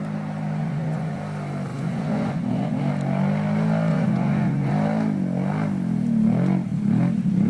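Kawasaki Brute Force 750 ATV's V-twin engine, fitted with an aftermarket exhaust pipe and cam, revving up and down as the quad ploughs through a deep mudhole. It gets louder as it comes closer.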